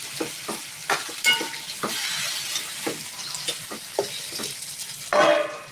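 Chopped tomatoes sizzling in hot oil in a pan while a metal spoon stirs them, knocking and scraping against the pan every half second or so. Near the end a steel lid clanks down onto the pan with a brief ring, leaving the tomatoes to cook down covered.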